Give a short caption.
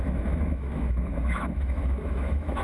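Water sloshing and splashing against the nose of a stand-up paddleboard, right at a board-mounted GoPro, with wind buffeting the microphone as the board rides a wave. Now and then water slaps the board sharply.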